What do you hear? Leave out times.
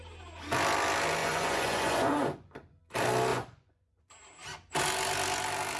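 Power drill driving screws into wooden floor-joist blocking.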